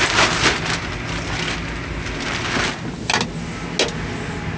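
A plastic bag rustling briefly, then two sharp clicks about two-thirds of a second apart as the metal toggle light switches on a sleeper-cabin wall panel are flicked.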